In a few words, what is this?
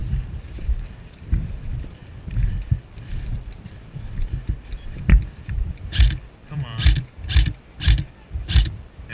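footsteps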